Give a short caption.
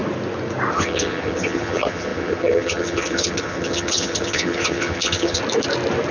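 Soft squishing and sharp little crackling clicks of gloved hands pressing cookie layers and piping whipped cookie cream into a plastic dessert box.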